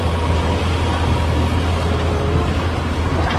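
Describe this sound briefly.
Large Caterpillar hydraulic excavator's diesel engine running steadily under load with a deep low hum, as it digs and swings.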